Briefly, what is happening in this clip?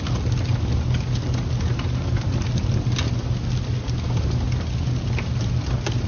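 Steady rain ambience: a constant noisy wash over a steady low rumble, with scattered sharp drop ticks.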